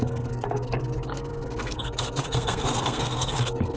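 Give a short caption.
Light, irregular scratching and scraping as flux residue is scrubbed off a smartphone circuit board, with a steady low hum underneath.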